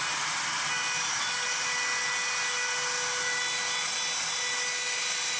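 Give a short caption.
Handheld router running at full speed with a steady high whine, its bit cutting wood as it is worked back and forth to clear out the waste of a door-hinge mortise.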